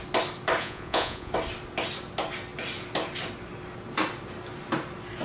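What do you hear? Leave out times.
Markers scribbling on paper.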